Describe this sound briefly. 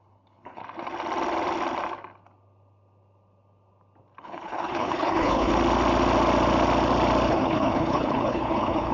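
Sewing machine stitching free-hand embroidery.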